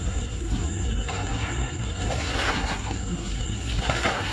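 Water splashing and sloshing as a person wades and drags a fishing net through shallow floodwater, over a steady low rumble.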